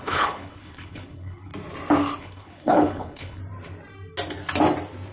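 A spoon scraping and stirring through a damp mixture of fried semolina, ground dry fruit and sugar in a metal kadai. It goes in about eight separate strokes, each scraping against the pan.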